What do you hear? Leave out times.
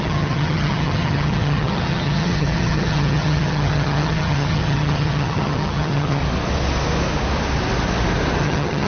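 Street traffic: a steady mix of passing engines and tyre noise.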